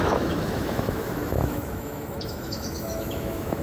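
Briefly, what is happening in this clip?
Steady rush of surf and wind, with a few short knocks from handling the fishing rod and faint high chirping.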